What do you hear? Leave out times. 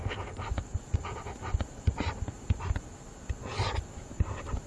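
Irregular taps and clicks of a stylus on a writing tablet as digits and lines are written by hand, with a few short rushes of breath close to the microphone and a low steady hum.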